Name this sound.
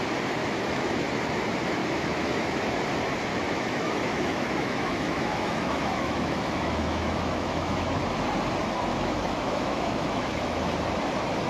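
floodwater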